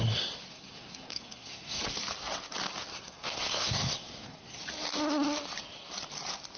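A flying insect buzzing close by, with a short wavering hum a little past halfway through. Around it, scattered rustling and crackling of leaf litter and undergrowth.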